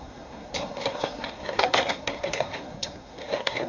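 Typing on a computer keyboard: quick runs of key clicks, starting about three-quarters of a second in.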